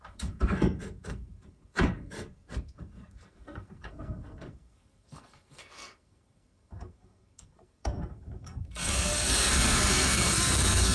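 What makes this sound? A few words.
cordless drill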